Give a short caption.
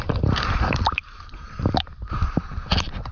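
Water gurgling and sloshing around a camera held at and under the surface beneath a catamaran hull, with many sharp knocks and clicks of handling.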